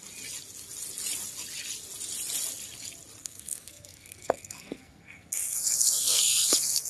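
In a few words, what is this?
watering can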